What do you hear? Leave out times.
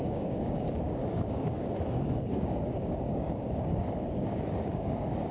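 Steady, loud rushing rumble of a gravity-run bobsled coaster speeding down its tubular steel rails, with wind buffeting the microphone.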